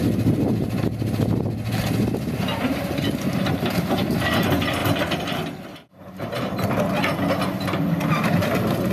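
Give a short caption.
Hydraulic excavator's diesel engine running under load, with the scraping and crunching of its steel bucket breaking and shoving concrete rubble.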